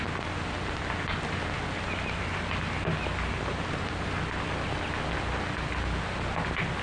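Steady hiss with a low hum under it, and sparse small clicks and ticks about once a second, the sharpest about one and three seconds in.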